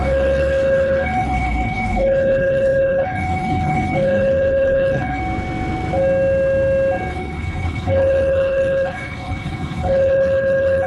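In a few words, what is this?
level crossing alarm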